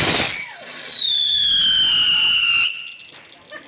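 Whistling firecracker going off on the ground: a sudden loud burst of hiss, then a shrill whistle that glides steadily down in pitch for about two seconds and cuts off abruptly.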